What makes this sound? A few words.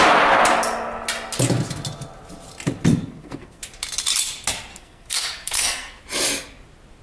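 pistol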